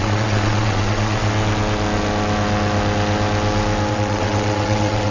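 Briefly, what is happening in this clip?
Paramotor's two-stroke engine and propeller running steadily under power, heard close from the pilot's harness with a steady rush of air.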